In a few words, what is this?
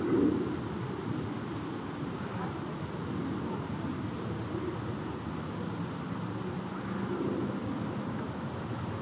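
cricket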